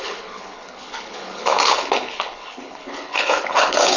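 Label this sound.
dishes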